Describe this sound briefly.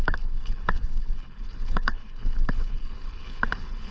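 Bicycle riding along a paved trail: a steady low rumble of wind and road noise on the bike-mounted microphone.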